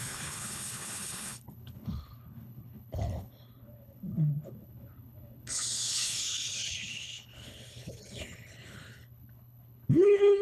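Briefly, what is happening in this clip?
Spray-like hissing made by a person's mouth in imitation of a car wash.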